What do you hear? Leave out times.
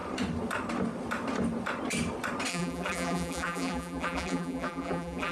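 Potter's kick wheel being kicked round to twist a nylon line.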